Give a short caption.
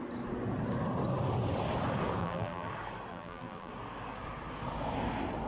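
Cars driving past on a narrow street.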